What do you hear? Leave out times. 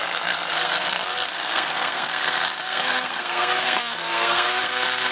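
Dune buggy engine held at high revs during a tyre-smoking burnout.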